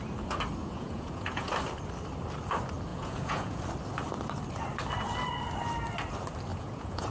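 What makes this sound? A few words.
chicken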